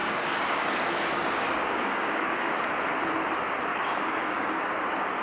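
Steady hiss of distant road traffic, starting abruptly, with faint broken tones over it.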